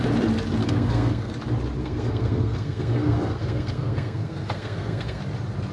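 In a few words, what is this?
engine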